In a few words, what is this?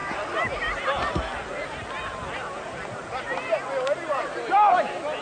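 shouting voices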